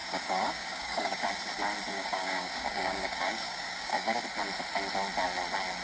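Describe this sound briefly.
Steady hiss of static on a weakly received FM radio station, with a man's voice coming through faintly and unintelligibly.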